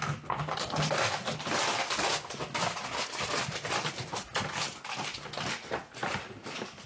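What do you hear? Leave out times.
Giant Schnauzer puppies playing with a plastic bag and empty plastic bottles: crinkling and rattling plastic with scuffling, in busy spells with short lulls.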